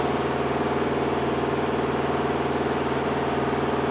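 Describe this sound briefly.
Steady drone of running machinery with several held tones, its pitch mix shifting abruptly a few times.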